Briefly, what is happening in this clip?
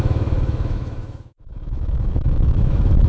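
Motor vehicle engine running steadily with a deep, even rumble.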